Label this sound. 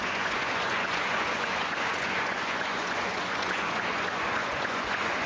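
applause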